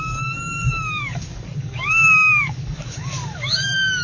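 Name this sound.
kitten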